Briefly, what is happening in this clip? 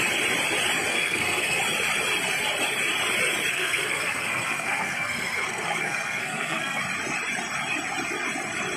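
A small waterfall pouring onto rocks, with the shallow stream below rushing over stones. A steady hiss of water, flowing fairly strongly, that gradually gets a little quieter.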